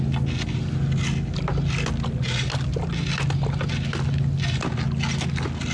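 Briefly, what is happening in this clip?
A rod poking and tamping wet cement inside a piling's snap jacket form.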